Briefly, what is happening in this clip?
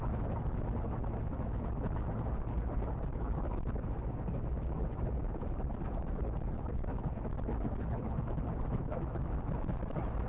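Steady low rumble of wind and tyre noise from a vehicle cruising at highway speed, with a constant low engine hum underneath, picked up by a dashcam's microphone.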